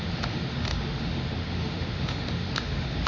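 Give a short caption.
Typing on the keyboard of an Acer Aspire One 10 (AOD150) netbook: light, irregular key clicks.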